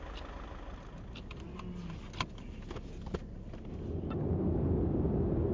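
Car running and driving, a steady engine and road rumble that grows louder about four seconds in, with a few short clicks.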